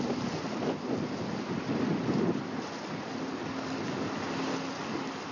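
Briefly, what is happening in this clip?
Wind gusting on the microphone over choppy water lapping.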